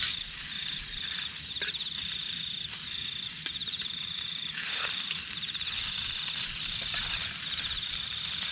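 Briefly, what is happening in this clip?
Crickets chirping in repeated short, high-pitched trills, over a steady hiss with a low hum and a few sharp clicks.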